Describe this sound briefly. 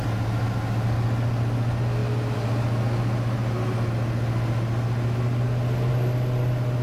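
A 2011 Chrysler 300C's 5.7-litre Hemi V8, which has a misfire on cylinder 5, running steadily.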